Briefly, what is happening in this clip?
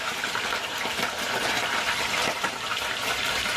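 Cornflour-coated chicken feet deep-frying in a pot of hot oil: a dense, steady sizzle thick with small spattering pops, the first batch just lowered into the oil.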